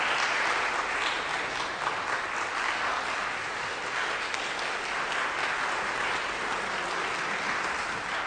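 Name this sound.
applause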